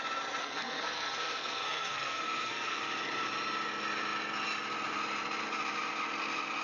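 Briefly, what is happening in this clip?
Band saw running and cutting through a thick wooden leg blank along a curved line: a loud, steady machine whine with high tones that shift as the wood is fed, dipping briefly several times.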